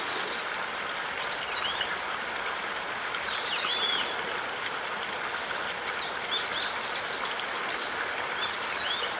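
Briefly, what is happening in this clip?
Small songbirds chirping and calling in many short high notes over a steady background hiss of outdoor ambience.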